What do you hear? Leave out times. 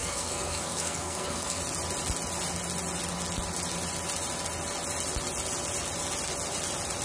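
Stick-welding arc from a 3/32-inch 6013 electrode at about 70 amps.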